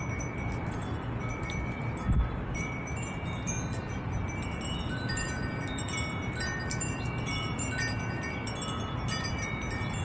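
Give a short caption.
Wind chimes ringing.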